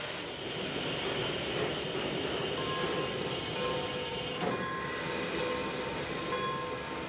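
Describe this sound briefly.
Pere Marquette 1225, a 2-8-4 Berkshire steam locomotive, hissing loudly as it vents steam.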